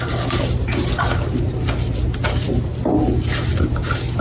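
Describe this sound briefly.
A spatula scraping and knocking inside a plastic food processor bowl as thick blended chicken and chana dal paste is emptied into a glass bowl: a few faint, scattered knocks and scrapes.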